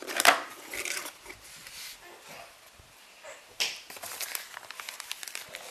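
A cardboard gift box being opened and its plastic-bagged contents handled: a brief pitched squeak right at the start, then rustling and crinkling of plastic packaging in scattered bursts, busiest near the end.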